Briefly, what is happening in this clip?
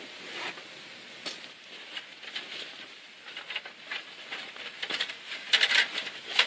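Camping gear being unpacked by hand: zippers on fabric storage bags pulled open in several long rasps, with metal parts clinking and clattering.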